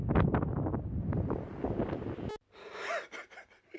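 Wind buffeting a phone's microphone outdoors, a loud irregular rumble that cuts off suddenly about two and a half seconds in. A man's soft, breathy laughter follows.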